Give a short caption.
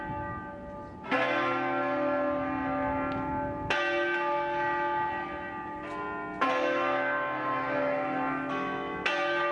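Church bells of the eight-bell ring cast by Pasquale Mazzola in 1879 in C, rung by swinging.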